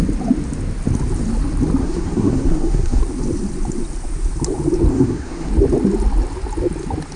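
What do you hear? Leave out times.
Muffled underwater water noise: a dense, low, irregular rumbling and gurgling of water moving around the submerged camera, with little above the low end.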